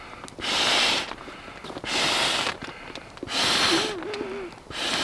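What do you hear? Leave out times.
A man blowing into the valve of an inflatable sleeping pad by mouth.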